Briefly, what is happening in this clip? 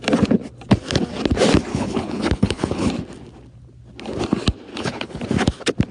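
Handling noise from a phone's microphone rubbing and brushing against cat fur and a soft blanket.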